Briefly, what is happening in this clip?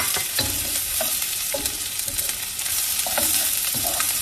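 Sliced red onions and green chilies sizzling in hot oil in a wok while a wooden spatula stirs them.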